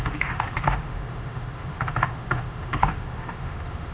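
Typing on a computer keyboard: two quick runs of keystrokes with a pause of about a second between them, as a file name is typed in.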